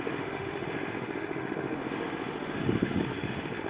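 A small engine running steadily with a fast, even chugging pulse.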